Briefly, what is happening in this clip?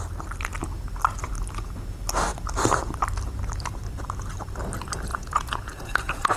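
A dog chewing and licking soft stir-fried balut quail eggs in tamarind sauce off a plate, close to the microphone: quick, irregular wet smacks and clicks, over a low steady hum.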